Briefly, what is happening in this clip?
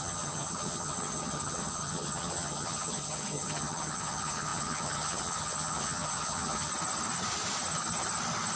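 Insects trilling in a steady, high-pitched chorus that does not let up.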